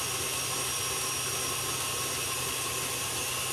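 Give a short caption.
Electric stand mixer running steadily at speed with a steady whine, its wire whisk beating egg whites in a steel bowl while hot sugar syrup is poured in to make an Italian meringue.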